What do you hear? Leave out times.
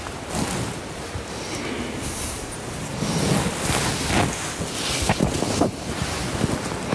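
Loud, irregular rumbling and rustling noise on the microphone, like wind or handling.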